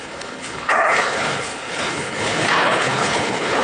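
People getting up from their chairs at a table: a sudden loud burst of movement noise about a second in that fades away, then a second, swelling one near three seconds.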